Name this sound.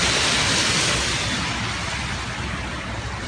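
ocean waves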